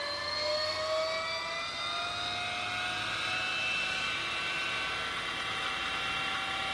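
Electric drive motor of the SCR1 race car whining under load on an eddy-current chassis dyno: an ear-piercing whine of several tones, climbing slowly in pitch as motor speed builds.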